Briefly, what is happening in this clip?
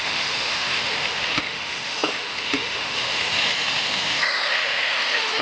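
Mushrooms sizzling as they fry in hot mustard oil in a metal kadai, with a steel spatula scraping and stirring them.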